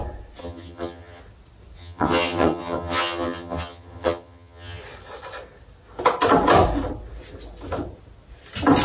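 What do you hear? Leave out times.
Intermittent clanks, knocks and scrapes of hand tools and metal parts being handled during engine disassembly.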